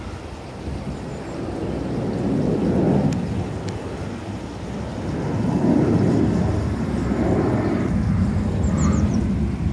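Low outdoor rumbling noise that swells and fades in slow waves, with a few short high chirps near the end.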